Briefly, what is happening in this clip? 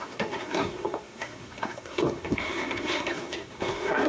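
Brother XM3700 electric sewing machine stitching a zigzag stitch through denim at speed, a fast rapid chatter of the needle mechanism, including a reverse run to lock the stitch.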